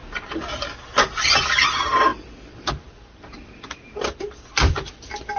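Heat tape being pulled off its roll, a short rasping strip about a second in, amid light clicks and taps of handling, with one sharp click near the end.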